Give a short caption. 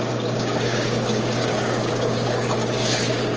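Steady trickle of water running in an aquaponics system, with a low steady hum beneath it.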